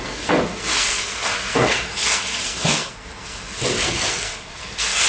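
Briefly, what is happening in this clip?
Groceries being unpacked from a rustling plastic bag into a refrigerator, with irregular knocks and bumps as items are set on the shelves.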